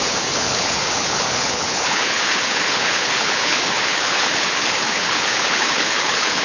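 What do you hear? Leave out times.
Rocky mountain stream rushing over boulders in small rapids, a steady rushing water noise.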